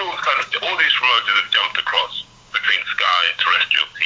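A man talking over a telephone line, his voice thin and narrow as a phone call sounds.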